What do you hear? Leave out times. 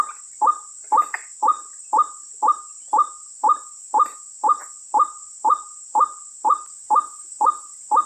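White-breasted waterhen (ruak-ruak) calls.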